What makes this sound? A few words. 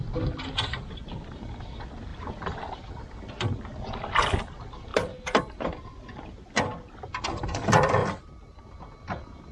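kayak gear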